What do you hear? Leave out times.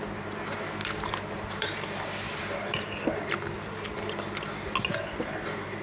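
Metal spoon and fork clinking and scraping against a plate while scooping rice, a string of sharp, irregular clinks.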